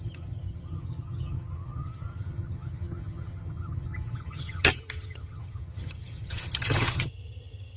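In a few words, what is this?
air rifle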